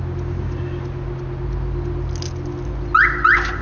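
A car alarm chirps twice in quick succession near the end, two short rising tones, over a steady low hum.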